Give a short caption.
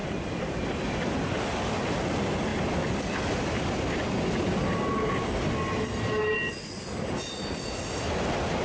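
Empty autorack freight cars rolling past at close range: a steady rumble and rattle of steel wheels on the rails.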